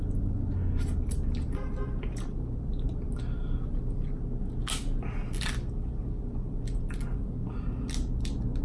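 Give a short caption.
Snow crab leg shells being cracked and snapped apart by hand, with close-miked chewing.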